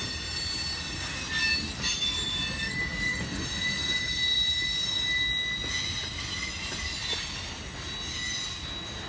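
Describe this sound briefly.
Freight train of boxcars rolling past: a steady low rumble of wheels on rail, with thin high-pitched wheel squeals that come and go.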